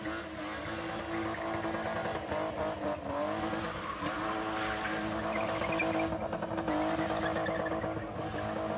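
BMW E30 3 Series held at high revs while its rear tyres spin and squeal on the paving during a car-spinning routine. The engine note stays mostly steady, with a few brief dips in revs.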